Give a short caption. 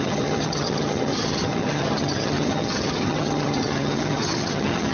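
Automatic corrugated carton folder-gluer and stitching line running: a loud, steady mechanical clatter of rapid, even clicks, with a faint whine over it.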